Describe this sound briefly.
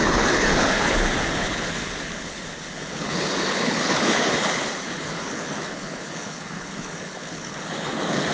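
Surf breaking and washing up the beach.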